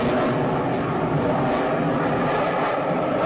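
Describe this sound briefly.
Aircraft engine noise, loud and steady, with several tones that drift slowly in pitch.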